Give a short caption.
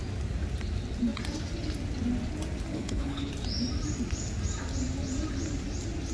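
Birds calling in the surrounding trees.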